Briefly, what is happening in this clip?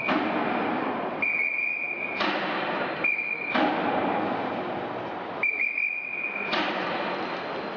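Railcar lifting equipment being positioned.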